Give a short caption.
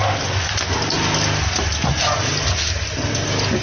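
Rustling and irregular sharp clicks of nylon fishing line being handled and laid over a plastic bucket.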